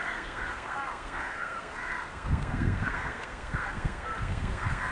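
Birds calling repeatedly, about two or three short calls a second. A low rumble comes and goes from about halfway through.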